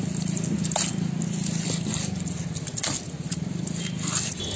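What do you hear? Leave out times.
Wet mud being scooped and packed by hand and with a small spade around a metal basin buried in the ground.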